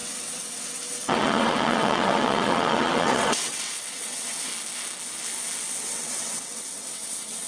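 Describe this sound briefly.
MIG/MAG welding arc on sheet steel, a steady crackling hiss as the bead is laid along the hull seam. It comes in several stretches that change level abruptly.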